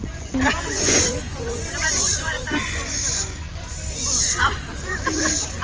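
Distant voices of soccer players calling out across an open field, over a steady low rumble, with a soft hiss that swells and fades about once a second.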